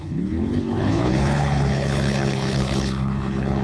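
Off-road race vehicle's engine revving up over the first second and a half, then holding steady at high revs.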